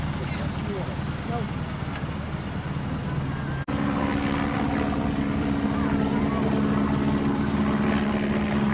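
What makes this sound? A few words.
engine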